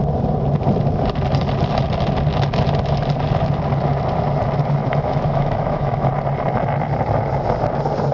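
Water jets of a tunnel car wash spraying against the windshield and body, heard from inside the car's cabin as a steady rushing, with a steady low hum underneath.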